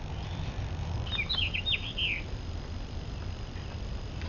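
A songbird singing a quick run of short, falling chirps about a second in, over a steady low rumble.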